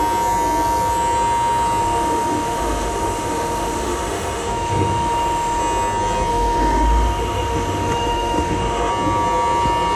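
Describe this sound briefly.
Electric hair clipper running steadily at one constant pitch, held at the hair on top of the head.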